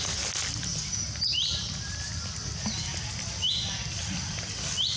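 A bird calling over and over in short, high notes that slide downward, about five of them. A couple of sharp clicks or rustles come near the start.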